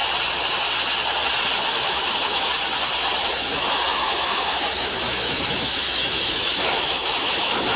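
Sandblasting nozzle blasting abrasive, a loud, steady hiss with no break.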